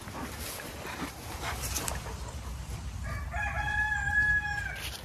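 A rooster crowing once: one drawn-out crow of about a second and a half, about two thirds of the way in.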